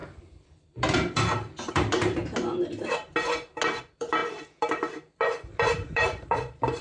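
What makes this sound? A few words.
wooden spoon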